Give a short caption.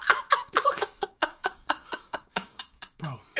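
A man laughing hard: an opening shout.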